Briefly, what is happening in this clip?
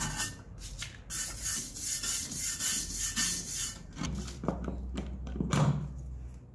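Workshop tool sounds: metal clanks and knocks from tools and parts, with short runs of a cordless impact wrench on the rear sprocket nuts.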